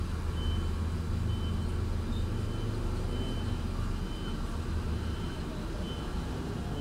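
Truck-and-trailer rig reversing: a reversing alarm gives a short high beep about once a second over the low rumble of the engine. The rumble eases off about halfway through.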